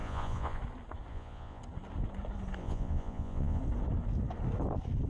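Trek Session 9.9 downhill mountain bike ridden down a rooty trail: a steady rumble of tyres and wind on the microphone, broken by scattered sharp knocks and rattles as the bike hits roots.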